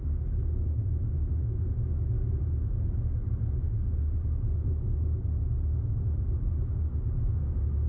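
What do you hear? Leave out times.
An Audi car being driven, its engine and tyres making a steady low rumble that holds unchanged throughout.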